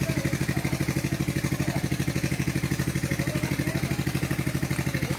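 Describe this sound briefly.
A small engine running steadily with an even, rapid throb.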